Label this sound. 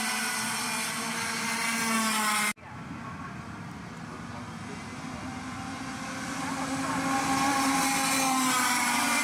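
go-kart engine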